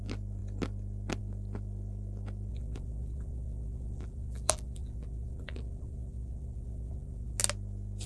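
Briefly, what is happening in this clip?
Dry chalk being chewed close to a clip-on microphone.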